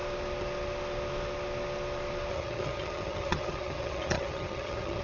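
Steady low hum and hiss of microphone and room noise, with two sharp mouse clicks a little under a second apart past the middle.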